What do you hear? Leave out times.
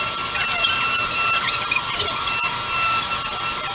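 Dremel 4000 rotary tool on its flex shaft, a diamond-tip bit etching a glass wine bottle: a steady high-pitched whine with a scratchy grinding as the bit moves over the glass.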